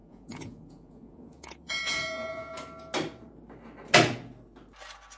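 Clicks and knocks of a PC cabinet's hard drive tray being opened and handled. After one knock, just past one and a half seconds in, there is a metallic ring lasting about a second, and the loudest knock comes about two seconds later.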